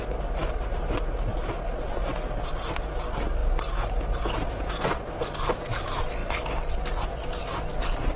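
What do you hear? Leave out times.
Freezer frost and hard ice being bitten and chewed: a dense, continuous run of crackling crunches.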